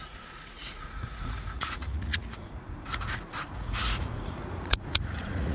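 Footsteps scuffing and crunching on a debris-strewn concrete floor, a few short scrapes in the middle and two sharp clicks near the end, over a low rumble.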